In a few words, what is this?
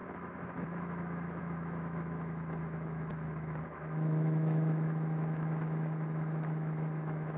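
car engine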